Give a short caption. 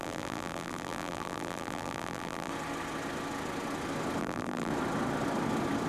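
The ro-ro passenger ferry Suzuran's machinery running with a steady low rumble and several held hum tones as the ship manoeuvres slowly alongside the berth.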